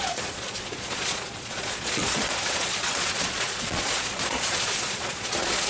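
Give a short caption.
Six-week-old Doberman puppies scrambling and rustling through wood-shaving bedding.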